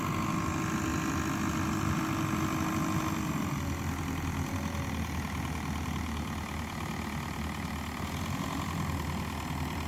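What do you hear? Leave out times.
Forklift engine running and shifting in pitch as it lifts and sets a pallet load.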